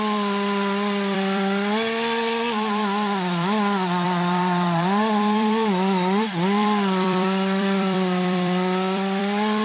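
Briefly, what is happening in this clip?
Two-stroke chainsaw running under load as it cuts anjili (wild jack) wood.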